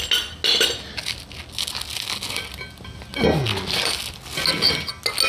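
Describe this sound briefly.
Sharp, irregular metallic clinks, taps and scraping: weld slag being chipped and knocked off a fresh weld bead on steel.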